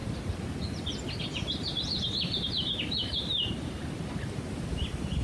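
A small songbird singing faintly: a quick jumbled run of high chirping notes starts about half a second in and lasts around three seconds, with a few single notes before and after, over a low rumble of wind.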